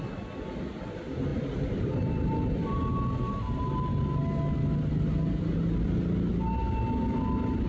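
JR 205-series electric commuter train pulling out of the platform: a low rumble grows louder about a second in, and the traction motors hum with tones that step up in pitch as it gathers speed.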